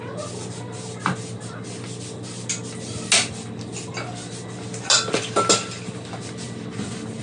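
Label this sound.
sprayer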